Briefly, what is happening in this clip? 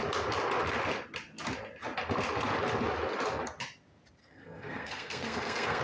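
Playmobil RC train running on plastic track, its motor and wheels clattering. It stops and starts several times.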